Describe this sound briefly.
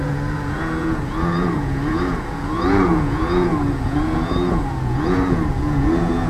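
Motor and propeller of a Skeeter 40 RC aerobatic plane hovering nose-up.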